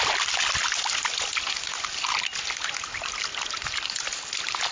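Miniature schnauzer puppies splashing and wading in shallow pond water: irregular splashes and sloshing, busiest in the first couple of seconds and then lighter.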